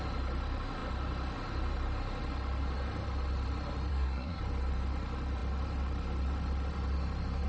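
A small towboat's engine running steadily with a low drone while it pulls a yacht on towlines.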